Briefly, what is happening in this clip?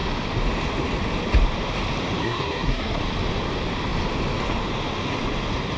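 Whitewater river rapids rushing steadily.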